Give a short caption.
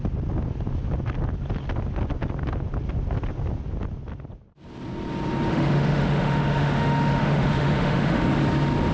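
Small motorboat running at speed: a steady engine hum under wind buffeting the microphone and spray slapping against the hull.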